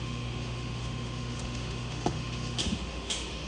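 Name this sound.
oven fan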